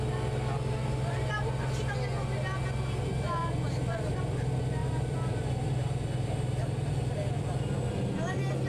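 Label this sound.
bus engine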